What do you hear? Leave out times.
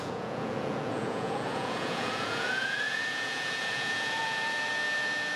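Woodworking machine's electric drilling spindle whining up to speed.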